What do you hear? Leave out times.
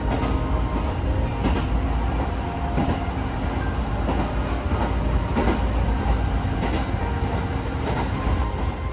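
A train running, heard from inside the passenger car: a steady rumble with the wheels ticking over the rail joints.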